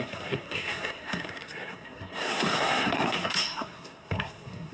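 Cardboard-and-plastic toy packaging being handled as the figure is taken out of its box: a stretch of scraping and rustling about halfway through, with a few sharp clicks and knocks.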